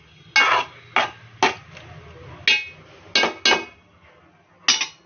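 Metal ladle stirring thick mutton keema curry and knocking against the side of a metal cooking pot: about eight sharp clinks, spaced irregularly.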